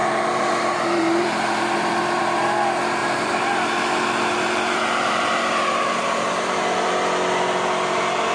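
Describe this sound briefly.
Dodge Challenger engine held at high revs through a burnout, the rear tyre spinning and squealing on the pavement in one continuous sound. The pitch sags and climbs again a few times as the throttle is worked.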